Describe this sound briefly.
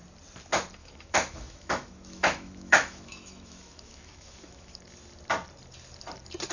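Live crabs moving about in a plastic basin.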